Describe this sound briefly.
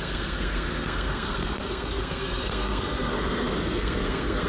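Steady low rumble of distant road traffic mixed with wind on the microphone, with a few faint clicks.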